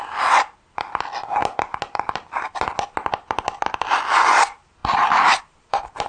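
Fingernails tapping and scratching on a small kraft-paper cardboard box held close to the microphone: quick sharp taps mixed with stretches of scratchy rubbing, broken by a few short pauses.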